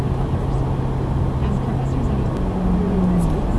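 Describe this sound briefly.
Steady road and engine noise of a car at highway speed, heard inside the cabin, with a constant low hum.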